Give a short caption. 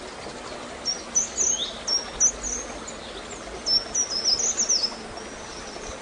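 Songbirds singing in short, high chirping phrases.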